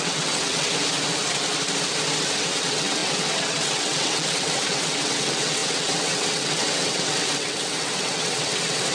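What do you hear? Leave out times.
Water jetting from a pneumatically operated CIP spray nozzle and splashing across the inside of a tank, a steady rushing hiss with a low steady hum underneath.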